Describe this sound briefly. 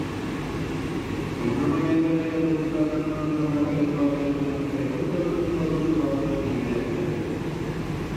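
KAI Commuter airport-train electric multiple unit pulling into the platform and slowing to a stop, with pitched motor tones that rise and fall.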